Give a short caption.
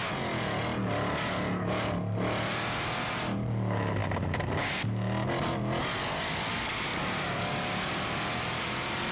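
Car engine heard from inside the cabin during hard driving, revving up and falling back over and over, with brief drops in the sound between pulls.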